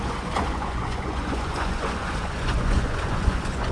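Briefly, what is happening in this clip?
Water splashing as a person jumps into a lake and swimmers thrash through the water at racing speed, with wind rumbling on the microphone.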